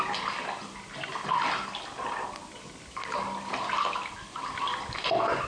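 Water sloshing and splashing in a bathtub as a sneakered foot treads on shoes lying underwater, in irregular surges with the biggest splash near the end.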